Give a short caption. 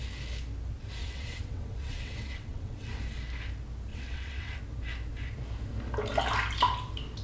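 Double-edge safety razor (Fine Marvel with a Personna blade) scraping through lather and stubble in a run of short strokes.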